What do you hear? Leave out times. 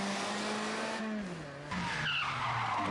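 Rally car engines driven hard, climbing in pitch and dropping back again and again as the drivers change gear. The sound switches abruptly several times as one car gives way to another.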